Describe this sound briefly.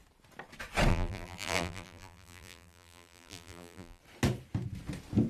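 A metal chain rattling and clinking against a wooden log-hut door, with irregular wooden knocks and clunks as the door and its latch are worked and someone moves about on wooden boards.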